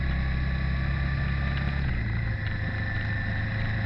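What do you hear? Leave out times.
Motorcycle engine running steadily at riding speed, its note changing in steps a few times as the revs shift, over constant road and wind noise.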